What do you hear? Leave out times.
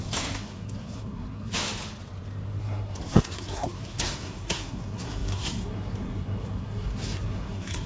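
Machete hacking at bamboo stems in a thicket.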